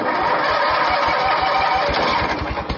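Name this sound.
tractor engine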